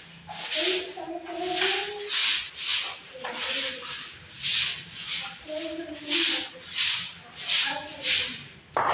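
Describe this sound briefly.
Short hand broom sweeping concrete stairs.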